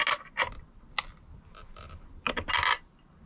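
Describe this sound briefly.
Small metal tools and parts clinking and clicking against each other in irregular knocks and quick clusters, as bike-linkage bearing tools and hardware are handled.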